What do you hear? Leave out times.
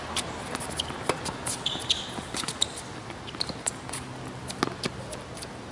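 Tennis rally on a hard court: racket strikes on the ball and ball bounces, heard as a string of sharp pops and taps at uneven intervals, with a few short high squeaks.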